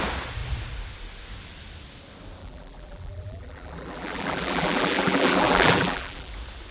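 Waves breaking and washing up a shore: one surge of surf fades away at the start, and the next builds to a peak about six seconds in before dying away, over a low rumble.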